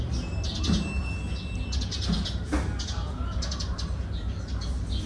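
Small birds chirping in quick repeated bursts over a steady low outdoor rumble.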